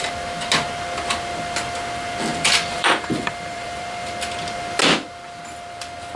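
A small flathead screwdriver prying metal tabs and a bus bar out of the underside of a plastic FasTrack curve track section: several sharp metal clicks and scrapes, the loudest a little past four and a half seconds in.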